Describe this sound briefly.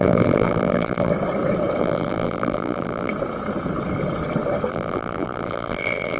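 Scuba regulator breathing heard underwater.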